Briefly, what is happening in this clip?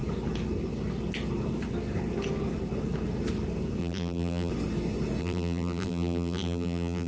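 A person chewing a grilled panini with the mouth close to the microphone: wet squishy chewing with scattered sharp mouth clicks.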